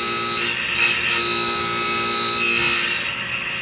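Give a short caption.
Mori Seiki NLX2500-SY CNC turning centre machining a leaded-steel cam, its spindle and live-tool motors whining while the tools cut. The whine changes pitch and stops and starts between cutting moves.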